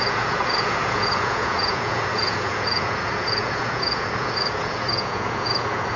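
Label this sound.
cricket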